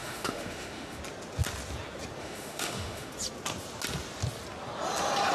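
Badminton rally: rackets striking the shuttlecock about every second and a quarter, with shoes squeaking on the court between shots. Near the end the arena crowd's noise swells.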